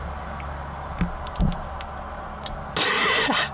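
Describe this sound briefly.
Steady low hum of a car idling, heard from inside the cabin, with a few light clicks.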